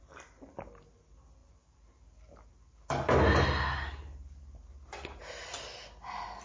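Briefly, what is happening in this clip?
Close-miked eating sounds: chewing of momos and noodles with wet mouth smacks and clicks, in uneven spells.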